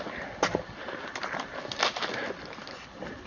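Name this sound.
footsteps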